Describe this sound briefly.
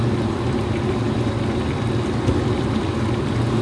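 Oyster-sauce mixture simmering and sizzling in a nonstick pan over a steady low hum.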